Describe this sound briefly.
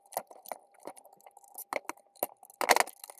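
Hand screwdriver turning out screws from the plastic clamshell housing of a cordless circular saw, with irregular clicks and light knocks of the housing and small parts being handled and set down.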